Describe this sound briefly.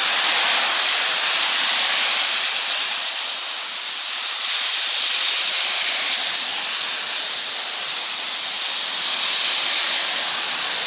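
Heavy rain pouring steadily onto a street. The hiss of car tyres spraying through standing water swells and fades several times as cars pass.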